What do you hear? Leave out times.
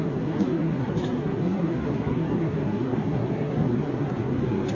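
Steady jet airliner cabin noise at cruise: an even low rumble of engines and rushing air, with a few faint ticks.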